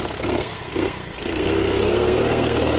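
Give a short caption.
50cc dirt bike engine running.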